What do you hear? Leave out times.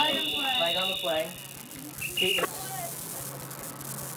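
Referee's whistle blowing the play dead.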